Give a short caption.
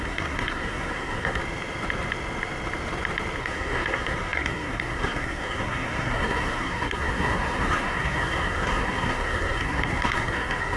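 Yamaha DragStar Classic V-twin motorcycle cruising, heard from a camera mounted on the bike: steady engine and road noise with irregular sharp clicks and rattles.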